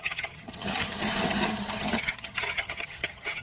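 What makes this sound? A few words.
cartridges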